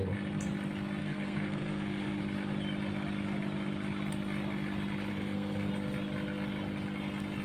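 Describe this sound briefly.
A steady, low machine hum at one constant pitch.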